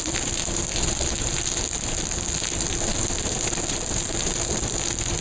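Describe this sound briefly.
Heavy monsoon rain pouring down steadily: a dense, even hiss with the patter of countless individual drops.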